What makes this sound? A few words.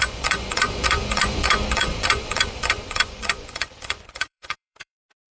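pocket watch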